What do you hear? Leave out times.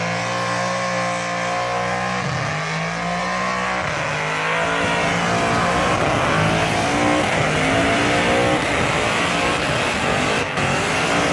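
A burnout car's engine revved hard and held high, its pitch swinging up and down, over the screech of its rear tyres spinning on the track.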